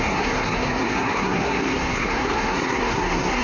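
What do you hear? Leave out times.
Diesel engine of a coach bus running as the bus pulls away.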